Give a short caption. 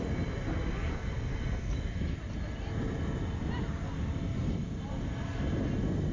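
Zamperla Air Force 5 suspended family coaster car running along its steel track: a steady rumble of wheels on the rail and wind.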